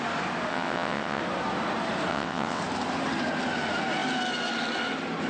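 Several F1 stock cars' V8 engines running together at racing speed as the cars lap the oval: a steady, continuous engine sound with several pitches at once.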